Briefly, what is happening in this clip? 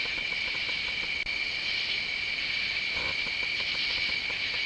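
Night insect chorus of crickets: a steady high trill with a pulsing, rasping layer above it.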